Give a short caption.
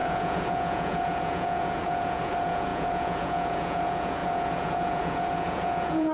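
DD40 diesel shunting locomotives running.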